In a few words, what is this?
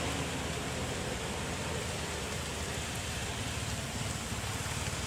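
truck engine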